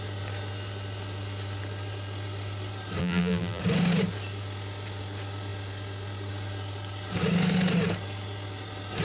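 Industrial sewing machine with its motor humming steadily, running in four short bursts of stitching, the third about a second long, as fabric is fed through.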